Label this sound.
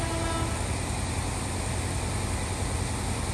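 locomotive engine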